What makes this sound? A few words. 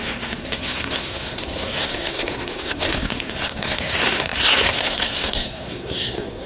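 macaw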